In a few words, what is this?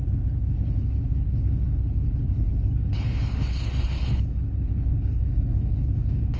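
truck engine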